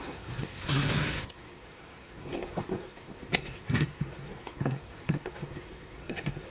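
Light taps and knocks of stamps being inked on an ink pad and pressed down onto paper, with a brief rustle about half a second in.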